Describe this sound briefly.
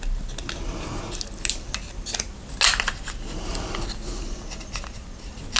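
Small plastic clicks and faint rustling from wireless earbuds and their charging case being handled while the protective film is peeled off the buds.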